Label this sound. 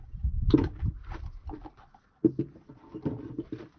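oil pump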